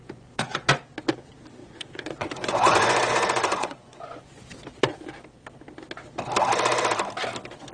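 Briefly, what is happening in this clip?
Electric domestic sewing machine stitching in four short runs, its motor whine rising as it speeds up and falling as it slows to a stop each time.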